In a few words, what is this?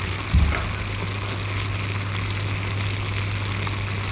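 boiling syrup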